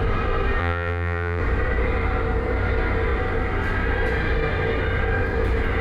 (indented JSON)
{
  "title": "德林寺, Luzhu Dist., Taoyuan City - In the temple",
  "date": "2017-08-18 14:24:00",
  "description": "In the temple, traffic sound, firecracker, Bells, drum",
  "latitude": "25.01",
  "longitude": "121.26",
  "altitude": "85",
  "timezone": "Asia/Taipei"
}